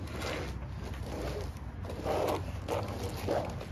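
Fire hose being folded by gloved hands: a few short scuffs and rubs of the hose jacket, over a steady low hum.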